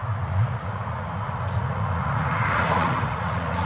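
A car passing: a steady low hum under a wide noise that swells to a peak about three seconds in, then eases.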